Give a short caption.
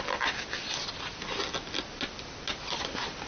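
Pages of a large photobook album being turned and handled: faint paper rustles with a few light ticks scattered through.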